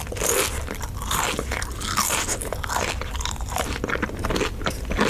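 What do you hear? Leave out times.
Close-miked chewing and biting of ketchup-dipped french fries, with many small, irregular crunches throughout.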